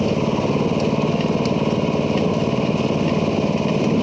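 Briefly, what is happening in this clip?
Onboard sound of a go-kart's 420cc Predator single-cylinder four-stroke engine, still governed, driving through a torque converter. It runs loudly throughout, revving up and easing off again and again as the kart is driven.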